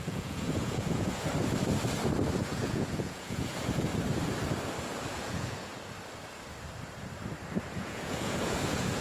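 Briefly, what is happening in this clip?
Small sea waves breaking and washing up a sandy beach, with wind buffeting the microphone.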